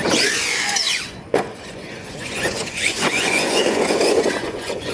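Electric R/C monster truck motor whining, its pitch sweeping up and down several times as the throttle is worked, with tyre noise on dirt and a sharp knock about one and a half seconds in.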